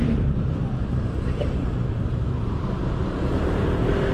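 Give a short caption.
Motor scooter engine running steadily at low road speed, with road and wind noise on the microphone.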